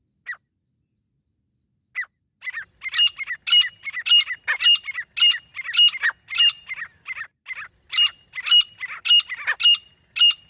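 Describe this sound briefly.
Grey francolin calling.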